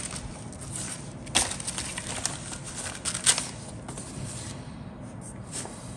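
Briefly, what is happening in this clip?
A clear plastic bag of grey styrene model-kit sprues and parts being handled: irregular crinkling and rustling of the bag, with scattered sharp clicks and taps of the plastic pieces against each other and the cutting mat.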